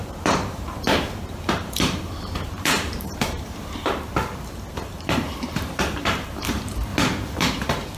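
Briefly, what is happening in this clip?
Mouth smacks from chewing a crêpe close to the microphone.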